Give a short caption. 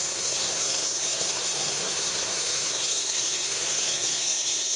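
Single-engine turbine helicopter idling on the pad with its rotor turning: a steady turbine whine and hiss over the rotor's rush, holding level throughout.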